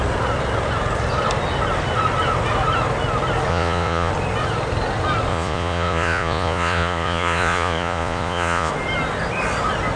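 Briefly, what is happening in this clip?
Many birds calling in short, overlapping honking and chattering notes, over a low steady rumble from a diesel train.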